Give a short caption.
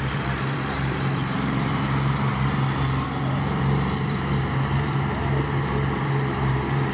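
Diesel tractor engines pulling hard under heavy load.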